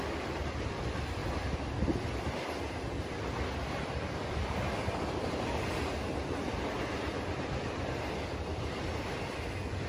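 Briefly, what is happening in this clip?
Intermodal freight cars, double-stack container well cars and trailer flatcars, rolling past steadily, wheels running on the rails.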